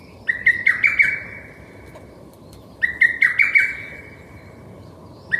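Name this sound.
cuckoo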